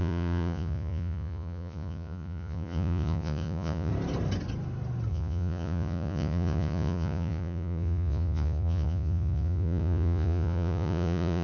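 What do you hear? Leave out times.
Big-block Ford V8 of a Ford Ranger trophy truck, heard from inside the cab while being driven hard. The engine pitch climbs and falls several times as it accelerates and lifts off through the gears.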